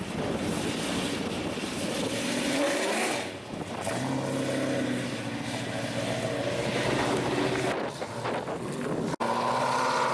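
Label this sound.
car engine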